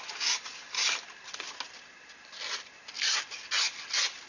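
Knife blade, a Scrapyard Scrapivore with a thick edge, slicing through a hand-held sheet of paper in short rasping strokes. There are about seven strokes, two in the first second and a quicker run of four near the end.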